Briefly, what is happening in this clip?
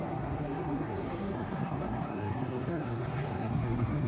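Shacman truck's diesel engine idling steadily, heard from inside the cab.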